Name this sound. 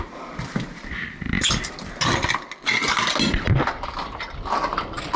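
clatter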